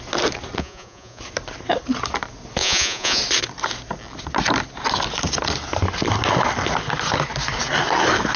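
A person chewing a mouthful of instant yakisoba noodles, with many small irregular clicks and mouth noises close to the microphone.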